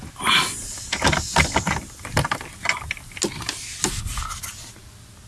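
Scattered small clicks and rustles of a handheld OBD2 code scanner and its cable being handled and plugged in, with one sharper click about three and a half seconds in; the noises die away near the end.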